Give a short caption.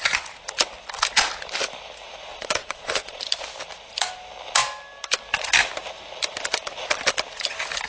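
Plastic switches and slide controls on a vintage radio and portable cassette recorder, clicked and pushed over and over.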